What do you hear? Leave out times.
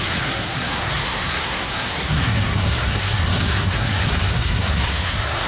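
Heavy, steady rain, with runoff pouring off the roof edge into a rain barrel.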